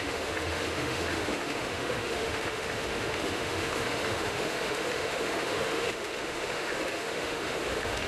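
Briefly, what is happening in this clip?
Heavy rain pouring steadily: a dense, even hiss of falling water.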